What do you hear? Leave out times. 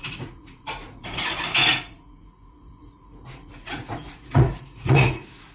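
Dishes being handled at a kitchen sink: clinks and sharp knocks of crockery and pots being set down.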